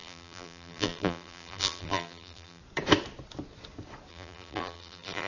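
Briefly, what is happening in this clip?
Scattered clicks, taps and light rattles of thick battery cables and their metal lugs being handled and fitted onto a power inverter's screw terminals.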